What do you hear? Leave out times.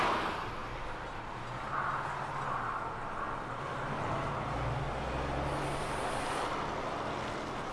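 Heavy truck engine running as a prime mover pulls two tipper trailers slowly through an intersection, over steady road traffic.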